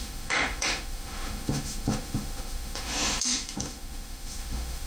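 Marker pen on paper: a couple of sharp clicks about half a second in, a few fainter ticks, then a short scratch of writing around three seconds in as a figure is struck through and a new one written.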